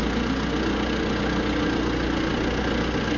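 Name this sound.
tractor engine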